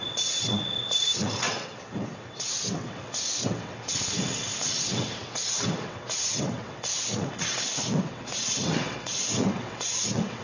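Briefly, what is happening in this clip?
Six-track T-shirt plastic bag making machine running.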